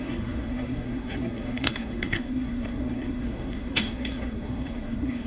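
Mouth sounds of someone chewing a bite of chicken: soft scattered wet clicks, the sharpest about three and a half seconds in, over a steady low hum.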